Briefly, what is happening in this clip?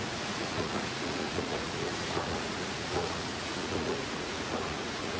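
Water fountain splashing steadily, its jets falling into the basin as a constant rushing hiss.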